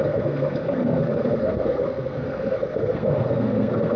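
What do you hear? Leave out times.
Scuba divers' regulator exhaust bubbles gurgling, heard underwater, in an uneven wash with scattered faint clicks.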